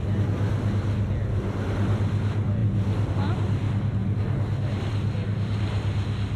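Pontoon boat's engine running with a steady low drone while the boat is under way, with water rushing past and wind buffeting the microphone.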